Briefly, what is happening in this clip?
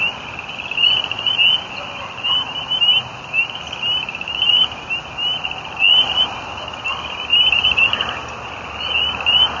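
Night chorus of frogs and crickets: dense, rapid chirping at one steady high pitch, with no let-up.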